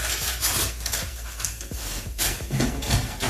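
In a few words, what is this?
parchment paper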